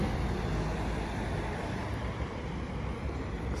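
Steady street traffic noise from cars on a city road.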